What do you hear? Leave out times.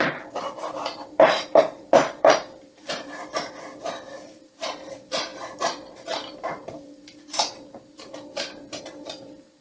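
Kitchen knife chopping and dicing conch meat on a wooden cutting board.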